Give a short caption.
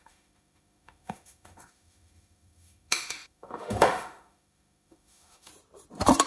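Hands handling small containers and slime mix-ins over a glass dish: scattered clicks, taps and crackly rustles with silent gaps between.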